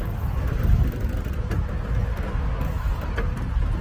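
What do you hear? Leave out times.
Steady low rumble of wind and rolling noise from a moving bicycle.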